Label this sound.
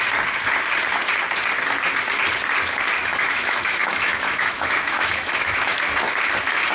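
applause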